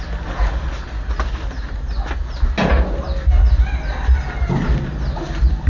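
Chickens clucking, with short high bird calls repeating throughout, and a single sharp thud about three seconds in.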